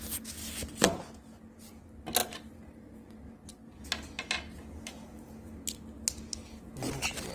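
Handling noise as the phone camera is moved around and small tools are handled: scattered clicks and taps, with a sharp knock about a second in and another near the end.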